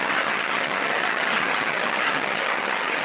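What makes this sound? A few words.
audience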